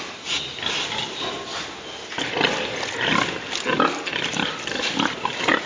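Pigs in a piggery calling: a string of short, irregular calls, coming closer together from about two and a half seconds in.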